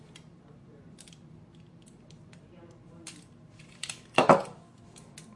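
Small hard objects handled by hand: a few light clicks and taps, with a louder clatter of sharp clicks about four seconds in, as batteries are got ready to go into the headphones' battery compartment.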